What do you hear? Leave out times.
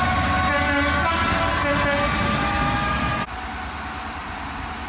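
Diesel locomotive horns. First a passing freight diesel sounds its two-tone horn over the heavy rumble of its engine.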